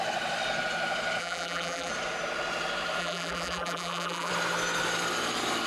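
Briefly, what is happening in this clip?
Large radio-controlled scale model Mil Mi-8 helicopter in flight: a steady, high whine from its drive and rotors.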